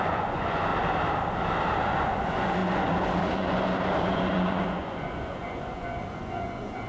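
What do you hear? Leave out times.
A train passing.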